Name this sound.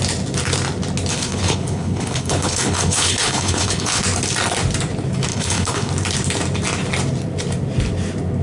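card pack wrapper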